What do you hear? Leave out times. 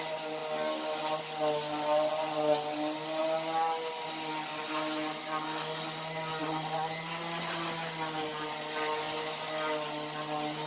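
Electric random orbital sander switching on and running steadily against plywood, smoothing body filler on a wooden window box before priming.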